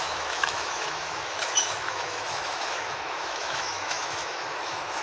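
Steady background hiss with a few faint, short ticks and rustles as artificial flower stems are handled and pushed into floral foam.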